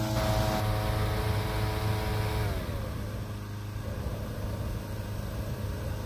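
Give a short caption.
Small petrol engine of a hot air balloon inflator fan running steadily at high speed, blowing cold air into the envelope.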